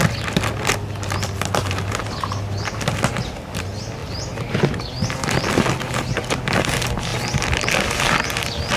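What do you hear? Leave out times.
Thin clear plastic wrapping crinkling, rustling and tearing as it is peeled and pulled off a large bundle, in a dense, irregular run of crackles.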